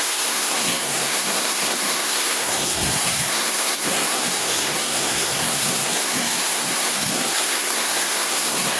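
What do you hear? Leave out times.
Waterfall: a steady, loud rush of falling water.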